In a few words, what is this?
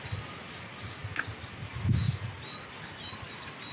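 ambience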